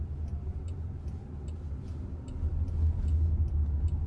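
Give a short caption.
Road and tyre noise inside the cabin of a moving Jaguar I-Pace electric car: a steady low rumble, with a faint whine that rises and falls in pitch now and then and a few sharp clicks.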